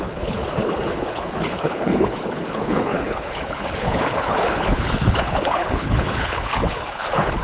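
Kayak paddle strokes splashing in river water, surging about once a second, with wind rumbling on the camera microphone.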